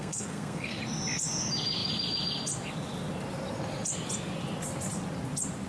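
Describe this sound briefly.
Birdsong.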